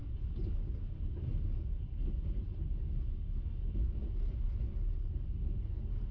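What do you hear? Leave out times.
Steady low rumble of a moving passenger train heard from inside the carriage.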